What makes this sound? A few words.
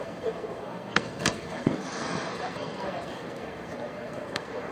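football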